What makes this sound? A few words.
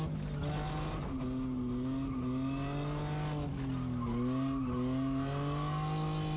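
drift car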